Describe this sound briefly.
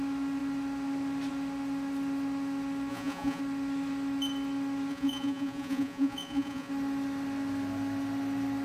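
Steady electrical hum with a constant pitched drone from a powered-up Haas Super Mini Mill CNC vertical machining center idling, its control cabinet and drives energised.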